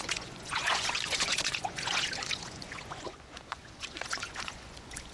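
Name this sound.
water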